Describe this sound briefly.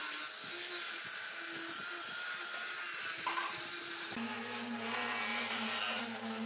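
A small high-speed electric power tool running, its pitch wavering as the load on it changes, cutting off and changing abruptly several times, with a sharp click or two.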